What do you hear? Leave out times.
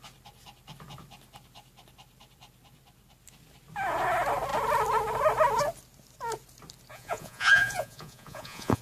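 Three-day-old Shih Tzu puppies whimpering and squeaking while they nurse, in three short bursts of wavering cries with quiet between them.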